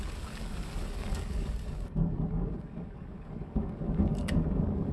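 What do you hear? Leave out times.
Thunderstorm.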